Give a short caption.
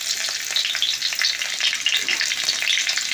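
Hot oil sizzling and crackling in a steel kadhai as a green spice paste fries, with many small pops spattering throughout.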